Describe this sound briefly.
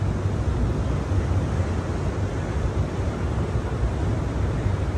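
Ocean surf washing steadily: a dense, even rush of water with a strong low rumble and no distinct breaks between waves.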